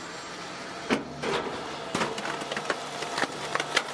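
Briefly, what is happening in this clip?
DaDee Scorpion full-eject automated side-loader garbage truck at work. The engine and hydraulics rev with a rising whine as the packer blade cycles.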